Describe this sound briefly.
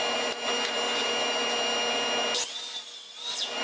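DeWalt sliding compound miter saw running at full speed as its blade cuts through a wooden 2x4 block.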